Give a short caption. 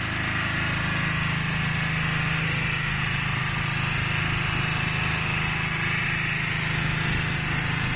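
Lister diesel engine of a wheeled welder set running steadily at a constant speed.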